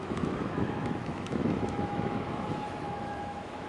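Wind buffeting the microphone with a dense, uneven rumble, over a thin steady tone and a few faint ticks.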